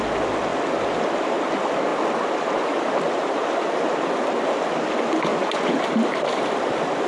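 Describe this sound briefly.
Shallow river water running over stones, a steady rushing close to the water.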